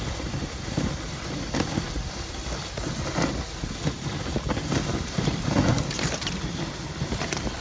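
Dog sled running over a packed snow trail: a steady rush of the runners on snow and wind on the microphone, with a few short sharp scrapes along the way.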